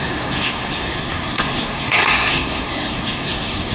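A bat hitting a softball: one sharp crack a little over one and a half seconds in, the loudest sound, with a quick smaller knock right after it. Faint bird chirps in the background.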